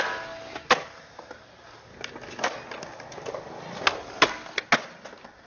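A skateboard hitting a metal handrail and concrete: a string of sharp cracks and clacks from the board's tail, wheels and trucks. A few of the hits leave a short metallic ring from the rail.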